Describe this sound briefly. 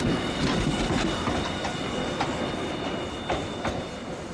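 Hiroshima Electric Railway streetcar rolling past, its wheels clacking over rail joints.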